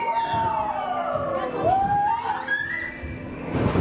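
A young person's long drawn-out yell that slides down in pitch over about two seconds, followed by a shorter rising yell, as kids flip on trampolines.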